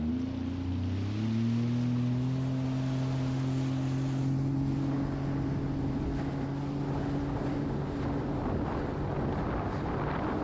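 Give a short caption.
Sea-Doo Fish Pro personal watercraft's 155-hp engine accelerating.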